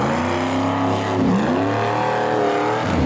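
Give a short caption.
Rock bouncer buggy's engine revving hard on a climb, the revs dropping and surging back up again and again as the throttle is worked.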